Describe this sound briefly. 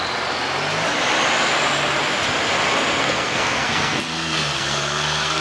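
Motor vehicles passing on a street over a steady hiss of road and outdoor noise.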